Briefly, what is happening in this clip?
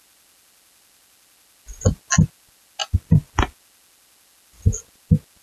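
Sharp clicks of a computer keyboard and mouse, about a dozen in small groups, with silence between.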